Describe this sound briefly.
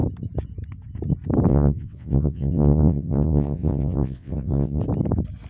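Indistinct voices of people talking on and off, in short irregular bursts.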